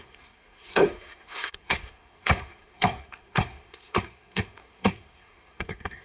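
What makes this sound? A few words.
machete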